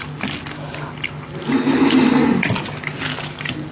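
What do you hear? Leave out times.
Mouth and hand sounds of people eating rice and fish curry with their fingers: chewing.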